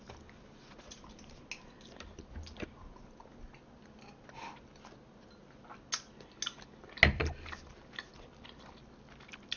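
Close-miked eating sounds: quiet chewing with scattered wet mouth clicks, and a sharper click about seven seconds in.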